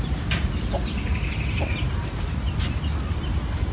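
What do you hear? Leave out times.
Chickens clucking faintly in a few short calls, over a steady low rumble.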